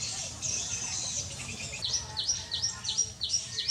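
A bird calling outdoors with a fast series of short, high chirps, about four a second, starting about halfway through, over a background of more high chirping.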